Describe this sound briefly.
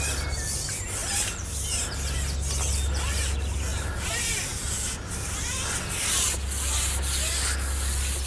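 Wind buffeting the microphone: a steady low rumble under a rushing, rubbing hiss that swells and fades. A few short bird chirps come through now and then.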